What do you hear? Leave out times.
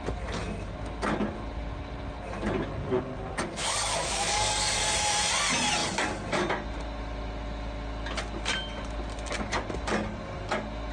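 Halverson HWP-140 firewood processor head on an excavator cutting firewood.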